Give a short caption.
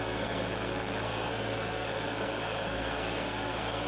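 Kubota mini excavator's diesel engine running steadily under digging load.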